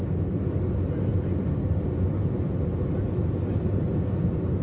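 Steady low drone of a jet airliner's engines and airflow, heard inside the cabin at a window seat over the wing during the descent.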